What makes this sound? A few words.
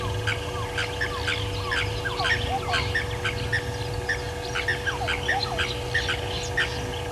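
goose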